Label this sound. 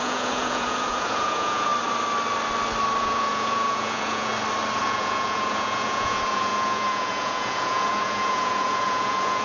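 electric drill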